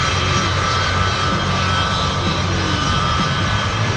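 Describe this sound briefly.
C-17 Globemaster III's four Pratt & Whitney F117 turbofan engines running on the ground as the transport rolls along the runway: a steady jet rumble with a constant high whine over it.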